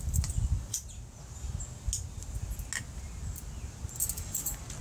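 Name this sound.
bracelets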